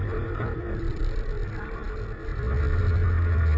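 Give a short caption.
Motorcycle engine running under a bike-mounted camera: it swells several times as the bike pulls away and accelerates, and settles to a steadier, quieter hum in between, as when idling or rolling slowly in traffic.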